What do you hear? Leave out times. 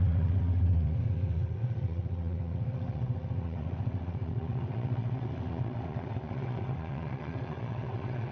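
Diesel-hauled passenger train passing at speed.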